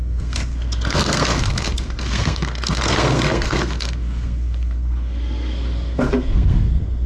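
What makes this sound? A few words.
handling noise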